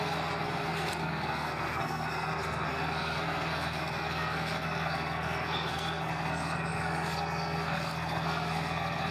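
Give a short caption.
Tractor engine running at a steady speed, an even low drone that does not rise or fall.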